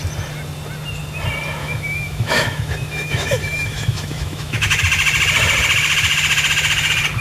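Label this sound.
turkey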